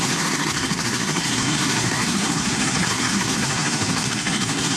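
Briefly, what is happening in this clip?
CH-46E Sea Knight tandem-rotor helicopter running close by: steady rotor and engine noise with a thin, steady high whine.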